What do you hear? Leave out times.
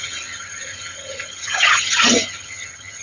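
Sliced onions frying in oil in a large aluminium pot: a faint steady sizzle, with a few short, louder bursts of crackling.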